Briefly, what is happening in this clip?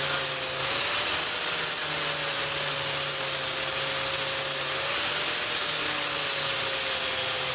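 Angle grinder with a flap disc grinding a butt weld bead down flush on steel plate: the motor runs with a steady whine that wavers slightly in pitch as the disc bears on the metal, over the rasp of the abrasive on steel.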